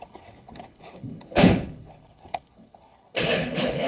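A truck door slams shut about one and a half seconds in, followed by a small click; near the end the GMC pickup's engine starts and runs loudly.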